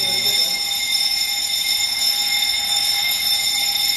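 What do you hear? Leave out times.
Building fire alarm sounding continuously with a steady, high, ringing tone, set off by a smoke detector tripped by a smoke tester. It shows that the detector has activated the alarm system.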